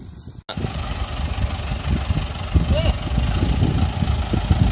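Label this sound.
tractor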